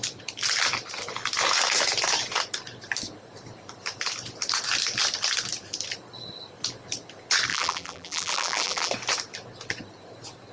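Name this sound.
card wrapper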